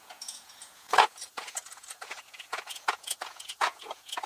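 Small metal hardware (head-stud nuts and washers) and cardboard being handled: scattered light clicks and clinks, one sharper knock about half a second in.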